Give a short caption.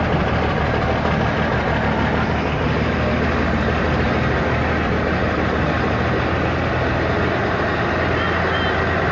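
Diesel engines of vintage semi-truck tractors, Macks among them, running steadily at low speed as the trucks pass one after another.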